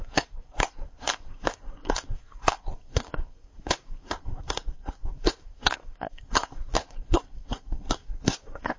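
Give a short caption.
Frozen ice being bitten and chewed close to the microphone.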